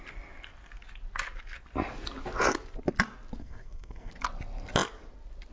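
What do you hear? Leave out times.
Close-miked eating of crab: wet sucking and slurping of meat from the shell, mixed with sharp clicks and cracks as the shell is picked apart.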